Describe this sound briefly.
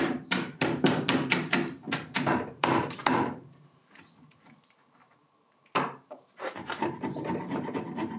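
Table saw running steadily while cutting a row of closely spaced kerfs in an oak timber.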